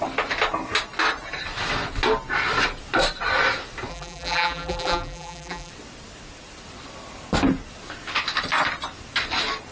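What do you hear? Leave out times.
Scattered clanks, clicks and scrapes of a metal gallon paint can and its lid being handled and opened.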